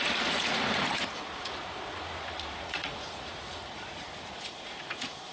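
Seat belt webbing being pushed into a plastic bucket of soapy water, sloshing for about a second and ending in a sharp click. Then a few scattered light clicks as a spring clamp fixes the belt to the bucket rim.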